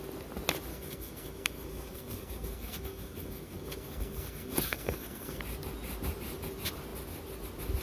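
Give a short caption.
Wax crayon rubbing over paper to fill in a coloured area: faint scratching with scattered light ticks and taps.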